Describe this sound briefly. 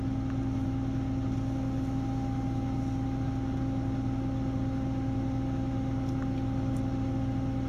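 A farm vehicle engine running steadily at a constant speed: an even, unchanging hum with no revving.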